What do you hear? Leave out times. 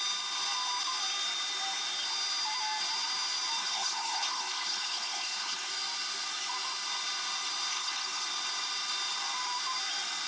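A CNC router spindle is milling a knife handle scale, giving a steady high whine with the noise of the cut.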